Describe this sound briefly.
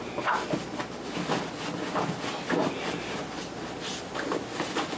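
Rustling and handling noises with scattered short clicks and taps.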